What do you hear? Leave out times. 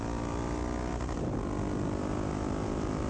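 Yamaha XT 660's single-cylinder four-stroke engine running through an aftermarket stainless steel exhaust with twin tips, heard from the rider's seat on the move.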